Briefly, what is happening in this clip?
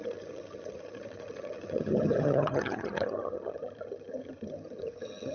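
Underwater ambience through a camera housing.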